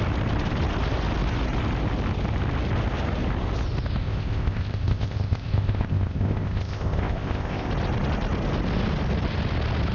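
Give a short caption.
Heavy, steady wind buffeting on a microphone mounted on a moving motorcycle at road speed, with the bike's engine and road noise buried underneath.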